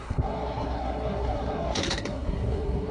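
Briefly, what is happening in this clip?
Lexus GX460 driving on a rough road: a steady low rumble with sharp knocks and rattles now and then.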